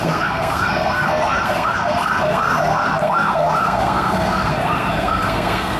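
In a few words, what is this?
siren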